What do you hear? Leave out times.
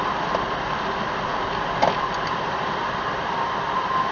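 Steady road and engine noise heard inside a car's cabin as it moves off at low speed.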